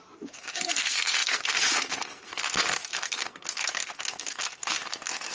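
A foil Pokémon trading-card booster pack wrapper crinkling and tearing as it is ripped open by hand, with one sharp snap about two and a half seconds in.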